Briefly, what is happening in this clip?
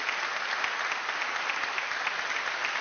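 Large audience applauding steadily, a sustained, dense round of clapping.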